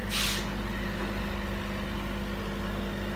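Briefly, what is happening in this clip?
Small desk reef tank's equipment running: a steady electric pump hum with the hiss of water and air bubbles churning in the protein skimmer.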